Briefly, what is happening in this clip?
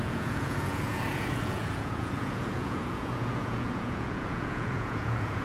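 Street traffic going by, steady engine hum and road noise.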